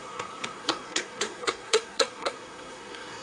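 Tack hammer tapping a stack of wooden dowel rod sections down a Finnish M39 rifle barrel, about four light taps a second for two seconds, each tap ringing with a short note. The taps drive a lubed soft lead ball through the bore to slug it and measure the bore diameter.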